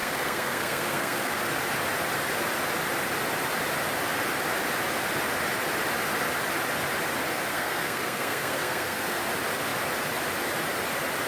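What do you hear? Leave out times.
Torrential tropical rain pouring down steadily, with water streaming off the edge of a roof.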